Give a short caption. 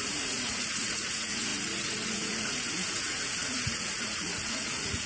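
A steady hiss, strongest in the high range, with faint muffled sounds beneath it.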